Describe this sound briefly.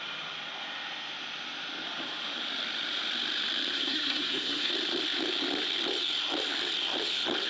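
Electric chili paste grinding machine running steadily with a high whine.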